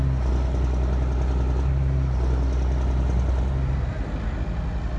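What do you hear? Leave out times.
Large Case IH farm tractor diesel engines.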